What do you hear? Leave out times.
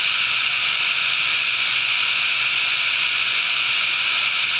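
Steady, unbroken rushing noise of a twin-turbine HH-60 Pave Hawk helicopter in level flight, with the engine and rotor noise mixed with a hiss of airflow over the microphone.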